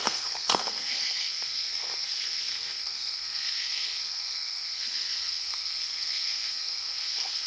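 Steady high-pitched chorus of night insects droning without a break, with a few sharp handling clicks in the first second.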